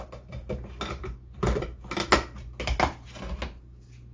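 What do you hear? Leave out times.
Plastic snap-lock lid being fitted onto a glass food storage container and its locking tabs pressed shut: a run of clicks and clacks.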